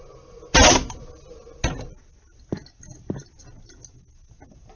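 Hammer blows driving a part down onto the oil pump shaft: one loud metallic strike about a second in, then a few lighter taps.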